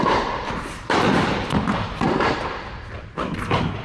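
Tennis ball struck by rackets and bouncing during a rally: a series of sharp pops with echo from the hall. The loudest come just after the start, about a second in and a little past two seconds, with a cluster near the end.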